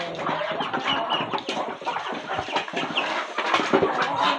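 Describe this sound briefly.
A flock of chickens clucking and calling while feeding, with many short taps from beaks pecking at food.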